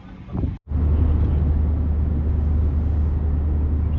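An engine running steadily with a low drone, cutting in suddenly about a second in after a brief dropout in the sound.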